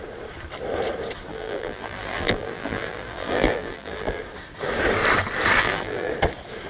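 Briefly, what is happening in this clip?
Snow and dry grass crunching and scraping as a climber's bare hand, boots and ice axe work up a steep snowy slope.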